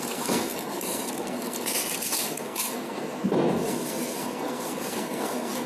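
Kerupuk (crisp Indonesian crackers) being broken and crunched while eating, with the plastic wrapper handled: a few sharp crackles, the loudest about three seconds in, over a steady background hum.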